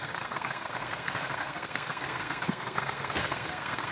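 Ground fountain firework spraying sparks: a steady hissing crackle, with two sharper pops about two and a half seconds in.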